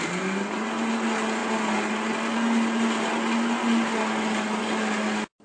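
Electric mixer grinder running with its small steel chutney jar, grinding green herbs and garlic into a wet paste: a steady motor whine that settles just after switch-on, then stops abruptly near the end.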